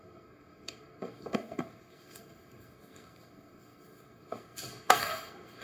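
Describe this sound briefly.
Scattered clinks and knocks from handling an espresso machine's parts and a drinking glass.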